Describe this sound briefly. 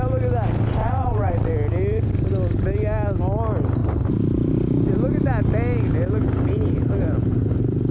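Pit bike's small single-cylinder four-stroke engine running under way, its pitch rising and falling over and over as the throttle opens and closes, with another pit bike riding ahead.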